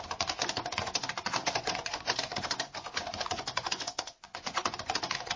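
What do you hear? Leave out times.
Rapid typing on a computer keyboard: a dense, continuous clatter of keystrokes, broken by several brief pauses.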